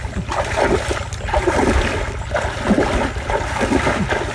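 Shallow muddy water splashing and sloshing with each step of a person wading through it, about two splashes a second.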